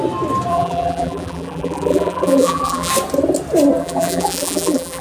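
Domestic pigeons cooing, a run of repeated rising-and-falling coos, with a few sharp clicks and rustles around the middle and near the end.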